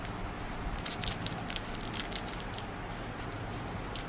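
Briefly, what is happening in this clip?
Plastic wrappers of individually wrapped fruit jelly candies crinkling and rustling as they are handled and set down one by one, in irregular short crackles.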